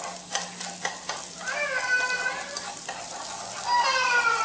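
Minced fresh turmeric sizzling in hot oil in a nonstick frying pan, stirred with a utensil that clicks and scrapes against the pan. A short pitched call rises over the sizzle twice, about two seconds in and again near the end.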